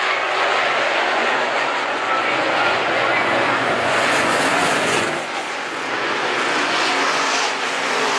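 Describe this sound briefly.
A field of IMCA Modified dirt-track race cars running flat out, their V8 engines loud and continuous, with the pitch rising and falling over and over as cars pass and accelerate off the turns.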